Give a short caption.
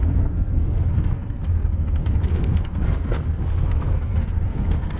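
A vehicle driving over a potholed dirt road, heard from inside the cab: a heavy, steady rumble of road and engine, with frequent rattles and knocks as it jolts over the bumps.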